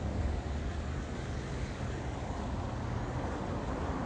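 Street ambience: the low hum of a nearby vehicle engine running, fading out about three and a half seconds in, over a constant low rumble of traffic and wind.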